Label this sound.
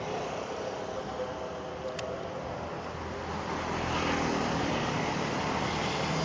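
traffic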